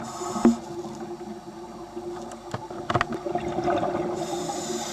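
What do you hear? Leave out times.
Underwater sound on a scuba dive.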